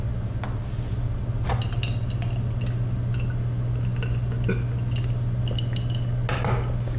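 A bare 7200 RPM Seagate SATA hard drive and the desktop PC running through a read benchmark: a steady low hum, with scattered light clicks and small ticks and one sharper click near the end.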